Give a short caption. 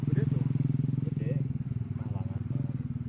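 A small engine running steadily close by, a low, even hum with a fast pulse, with faint voices over it.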